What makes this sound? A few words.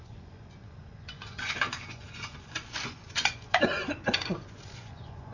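catalytic converter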